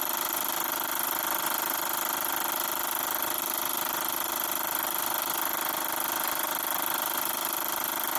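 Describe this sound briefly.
Super 8 film projector running, a steady mechanical whir from its motor and film transport with no soundtrack playing.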